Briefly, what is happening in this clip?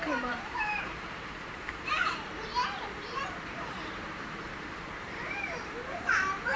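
A young child babbling in short high-pitched phrases without clear words, with pauses between, while playing with soft toys.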